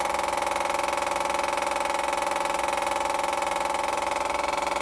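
Electric fuel pump of an MEP-803A diesel generator running steadily to prime a dry fuel system after a filter change: a constant mechanical buzz with a fine, fast pulse.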